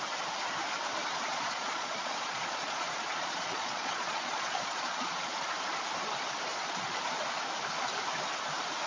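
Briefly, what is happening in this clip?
Mountain river running in a steady, even rush of water, mostly hiss with little deep rumble.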